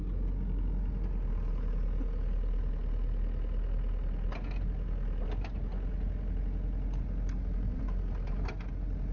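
SANY mini excavator's diesel engine running steadily while the machine digs, with three short, sharp knocks about halfway through and near the end.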